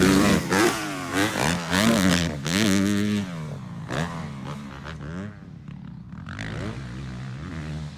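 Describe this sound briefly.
Several motocross bikes ride the track, their engines revving up and down so the pitch rises and falls with each throttle blip and gear change.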